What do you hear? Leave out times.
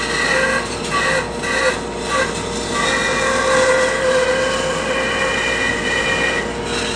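Band saw running and cutting a curve through a thick spalted wood board: a steady whine from the machine under the continuous rasp of the blade in the wood.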